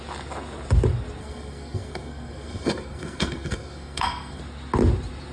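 A handful of short knocks and clicks from kitchen items and the phone being handled at a stone counter. The loudest are two dull thumps, about half a second in and about four and a half seconds in.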